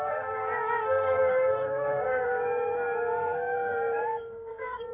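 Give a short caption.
A pack of wolves howling in chorus: several long howls held at different pitches overlap, while other voices rise, fall and waver around them.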